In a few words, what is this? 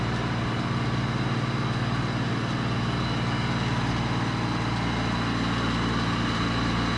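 refrigeration compressor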